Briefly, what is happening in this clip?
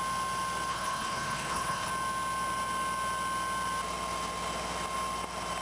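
Fire engine's engine running steadily.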